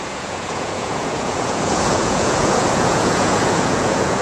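Ocean surf breaking on a sandy beach: a steady wash of noise that swells about one and a half seconds in.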